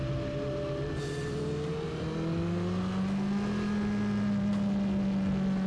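Onboard sound of a Kawasaki ZX-9R's inline-four engine under way in second gear, its note climbing gradually through the middle and easing off near the end, over wind rush.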